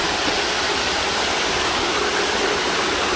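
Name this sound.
stream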